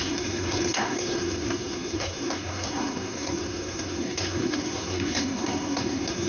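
Sliced onions, carrots and capsicum sizzling in oil in a hot wok (kadhai) as a metal ladle stirs them, with irregular sharp clicks and scrapes of the ladle against the pan over the steady hiss.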